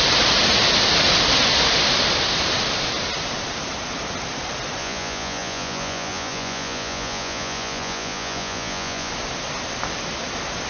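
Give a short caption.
Whitewater rapids and falls rushing: a steady, even roar of water.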